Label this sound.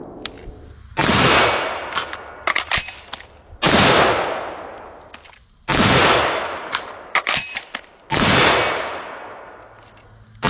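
rifle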